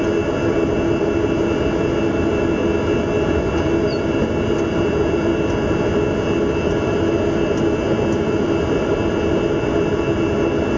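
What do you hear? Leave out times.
Steady cockpit noise of an Antonov An-124 Ruslan taxiing: its Progress D-18T turbofan engines running at low power, under a steady low hum and a high whine.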